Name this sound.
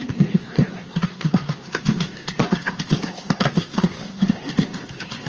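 horse hooves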